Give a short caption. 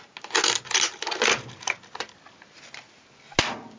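Irregular knocks and clicks of hand work on hard parts.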